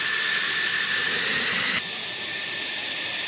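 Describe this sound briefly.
F-16 Fighting Falcon's jet engine running at taxi power: a steady high whine over a rushing hiss.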